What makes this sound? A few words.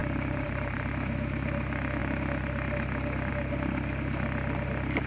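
airplane engine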